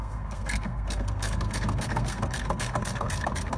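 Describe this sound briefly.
A 3/8-inch ratchet with a 10 mm socket clicking rapidly and rhythmically as it undoes the nut on a car battery's terminal clamp.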